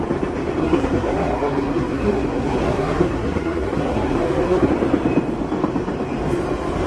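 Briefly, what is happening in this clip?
Freight train of autorack cars rolling past close by: steady rolling noise of steel wheels on the rails, with some clickety-clack.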